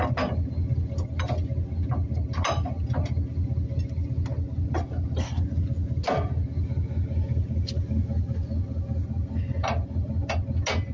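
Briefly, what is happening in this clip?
Steel spring bars and brackets of a trailer's weight-distribution hitch clinking and clanking as they are fitted.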